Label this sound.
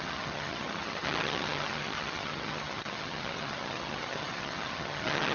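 waterfall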